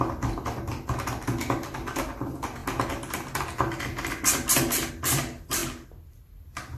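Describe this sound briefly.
Hand screwdriver driving the long machine screws into the housing of a HiKOKI C3606DA cordless circular saw, a dense run of small clicks and scrapes as the screws are snugged down lightly one by one.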